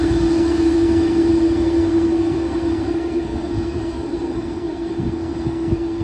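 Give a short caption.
Jet engines of a FedEx cargo jet rolling along the runway: a steady drone with a strong hum under broad jet noise.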